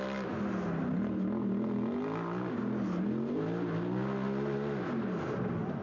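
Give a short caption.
Race UTV engine revving hard on a steep hill climb, the throttle worked on and off so the pitch rises and falls again and again.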